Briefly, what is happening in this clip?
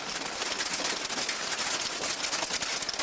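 Hail pelting down during a storm: a dense, steady hiss made of countless small impacts on ground, gravel and the house.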